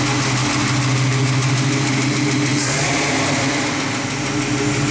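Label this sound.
car engine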